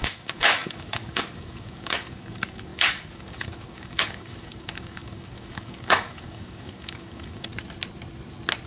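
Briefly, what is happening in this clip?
Wood fire burning in a fireplace, the logs crackling with irregular sharp pops and snaps, some coming in quick clusters, over a soft steady background.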